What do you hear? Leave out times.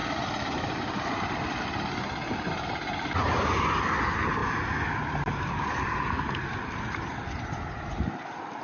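Wind rushing over the microphone of a camera on a moving bicycle, mixed with road traffic noise.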